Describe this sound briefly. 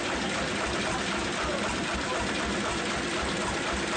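Band sawmill machinery running steadily with no log in the cut: a continuous mechanical hum with a fast, regular low throb underneath.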